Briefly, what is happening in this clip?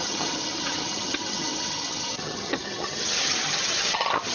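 Cucumber chunks sizzling as they fry in oil in an aluminium wok (karai).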